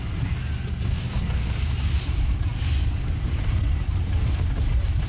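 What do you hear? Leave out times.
Car driving, heard from inside the cabin: a steady low engine and road rumble.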